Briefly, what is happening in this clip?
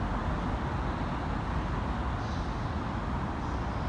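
Steady low rumble of city and railway background noise, with no single event standing out.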